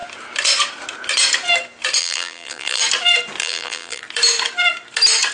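Manual caulking gun being pumped to squeeze out beads of construction adhesive, its trigger and push rod clicking with a short metallic ring two or three times a second.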